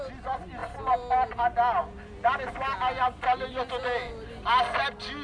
Torino Corso Regina Margherita, Torino TO, Italie - Turin - Prédicatrice
Turin - Italie
À l'entrée du marché - prédicatrices : "Give your life to Jesus Christ ! Do not die and go to hell !"